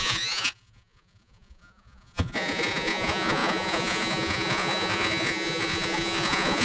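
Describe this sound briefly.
A cordless drill runs briefly, boring into a log.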